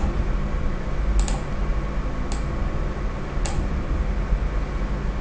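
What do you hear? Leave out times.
Computer mouse button clicks while placing and dragging spline points: about seven faint, sharp clicks at irregular intervals over a low steady hum.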